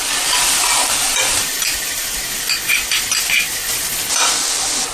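Shredded cabbage, carrot, beans and capsicum sizzling in hot oil in a pan while being stirred with a slotted spatula. The spatula scrapes and taps against the pan a dozen or so times.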